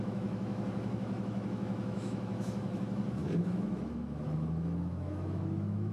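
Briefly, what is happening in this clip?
Cummins ISL diesel engine of an Orion VII transit bus idling steadily, heard from inside the cabin, with two short hisses along the way.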